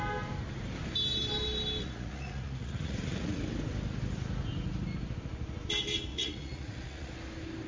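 Busy street traffic, with motorbike and car engines running close by and vehicle horns tooting: a horn sounds for about a second, about a second in, then a quick double toot comes around five and a half seconds in.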